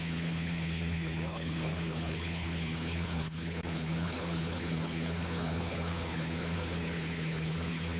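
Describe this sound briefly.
BMW M1000 RR's 999 cc inline four-cylinder engine idling steadily, its tone even, with no revving.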